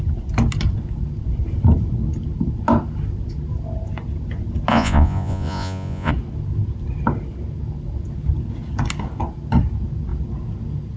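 Kitchen knife cutting a block of cheese and knocking on a plastic cutting board: irregular clicks and taps, the loudest about two and a half seconds in.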